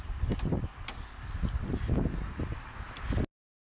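Footsteps on a wooden deck ramp, a thump about every half second, over a low rumble of wind on a small action-cam microphone. The sound cuts off abruptly to silence about three seconds in.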